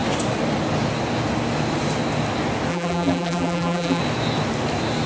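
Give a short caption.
A steady low hum of room machinery.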